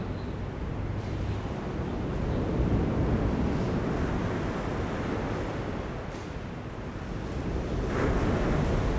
午沙村, Beigan Township - Abandoned waiting room
Sound of the waves, Abandoned waiting room
Zoom H6 XY